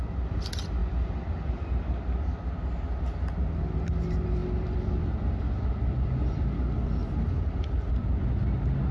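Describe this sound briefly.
A diesel train approaching: a low, steady rumble that builds slowly louder.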